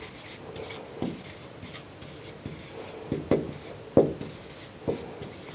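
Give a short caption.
Marker pen writing on a whiteboard.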